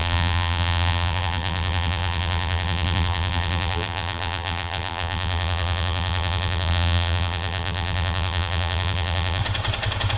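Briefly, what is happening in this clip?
Yamaha Sniper 150's single-cylinder four-stroke engine idling, its level rising and falling slightly.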